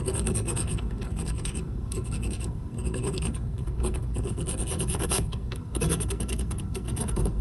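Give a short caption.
Dupli-Color touch-up paint pen tip scratching in short, repeated strokes against the curb-rashed edge of an alloy wheel rim as paint is worked into the gouges, with brief gaps between strokes.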